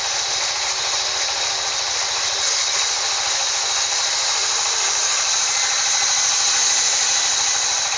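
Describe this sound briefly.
Large sawmill band saw ripping lengthwise through a thick wooden slab.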